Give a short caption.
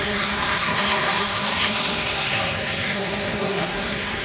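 Multirotor camera drone hovering close by, its propellers giving a steady whine of several stacked tones over a rushing hiss.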